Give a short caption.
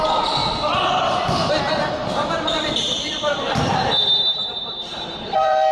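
A basketball bouncing and being dribbled on a gym court, with players' voices echoing in the hall.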